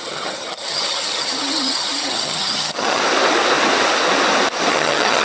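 Steady rushing of a river's flowing water, broken by three brief dropouts.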